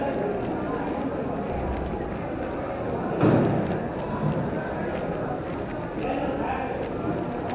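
A Cubicle WuQue M 4x4 speedcube being turned rapidly in a speed solve, its plastic layers clicking, over a background of indistinct voices. A brief louder sound comes about three seconds in.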